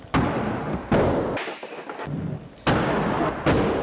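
Aggressive inline skates on plastic Ground Control Featherlite 4 frames hitting a skatepark ledge, grinding along it and landing: four loud hits, each followed by a short scraping, rolling sound.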